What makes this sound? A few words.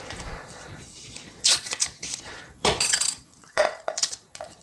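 spray can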